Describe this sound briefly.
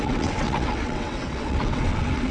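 Mountain bike riding down a dirt trail.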